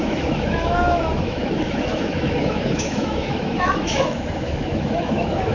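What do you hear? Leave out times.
Inside a city transit bus on the move.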